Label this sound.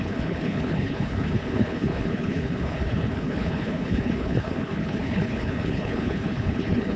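fireworks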